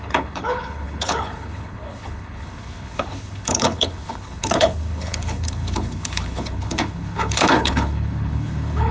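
Knocking, clicking and scraping of a cut-out headlight mount piece being worked loose and pulled from a pickup's front end, in scattered sharp knocks that are loudest about seven and a half seconds in, over a steady low hum.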